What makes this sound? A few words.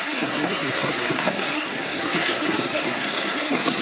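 machine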